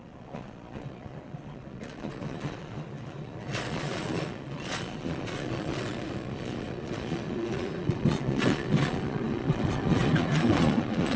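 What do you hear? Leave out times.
Hiroden streetcar running over the track.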